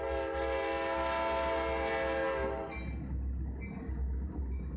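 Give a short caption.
Diesel freight locomotive's multi-note air horn sounding two blasts.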